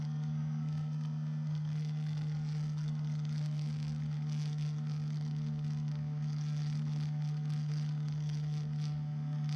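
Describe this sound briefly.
Engine of a powered hang glider running steadily in flight, a constant drone over a hiss of rushing air.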